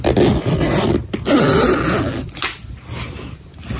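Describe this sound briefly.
Zipper on a soft pet carrier's mesh door being pulled open in three rasping strokes.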